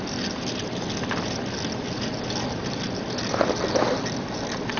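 Toy gyroscope spinning on the floor with a steady whirring hiss.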